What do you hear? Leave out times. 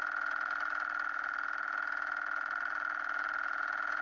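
Steady, unchanging mechanical whir of a film projector running, with a strong high-mid hum and no other events.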